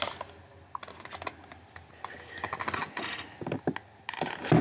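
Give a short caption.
A book being handled close to the microphone: paper pages rustling and small clicks.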